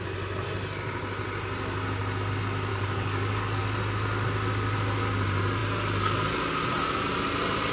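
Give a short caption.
JCB 3DX backhoe loader's diesel engine running steadily under load as the machine drives forward pushing loose soil with its front loader bucket, grading a dirt road.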